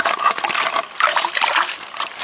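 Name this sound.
water splashing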